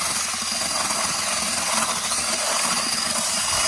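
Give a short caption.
Handheld power drill spinning a paddle mixer through cement mix in a plastic bucket.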